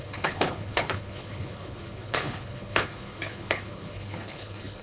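Wooden spatula stirring potato pieces in a metal kadai, with irregular knocks and taps of the spatula against the pan, about seven in all, over a steady low hum.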